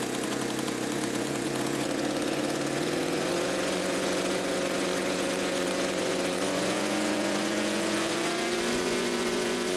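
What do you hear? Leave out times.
Saito FG-19R3 three-cylinder radial four-stroke engine driving its propeller on a thrust stand.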